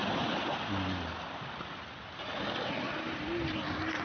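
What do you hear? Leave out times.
Sea waves breaking and washing up a stony beach at high tide.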